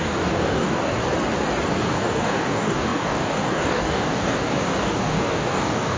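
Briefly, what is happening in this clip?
The Partnach, a fast Alpine river, rushing through its narrow rock gorge.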